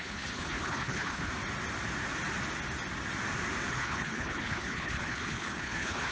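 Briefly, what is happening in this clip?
Hailstorm with heavy rain falling steadily: a dense, unbroken patter of countless small impacts.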